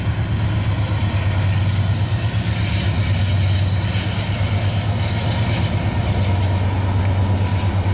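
Norfolk Southern freight train's GE diesel locomotives passing on a bridge overhead, their engines running with a loud, steady low drone. Double-stack container cars follow, rolling past near the end.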